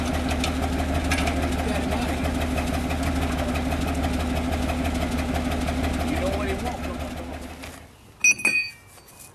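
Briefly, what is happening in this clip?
A few knocks and clatters.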